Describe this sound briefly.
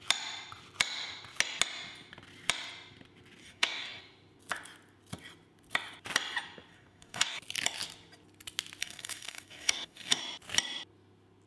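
Chef's knife slicing zucchini on a cutting board.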